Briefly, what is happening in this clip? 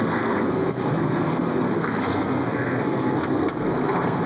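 Steady noise of a boat under way: engine drone mixed with wind and water rushing on the microphone.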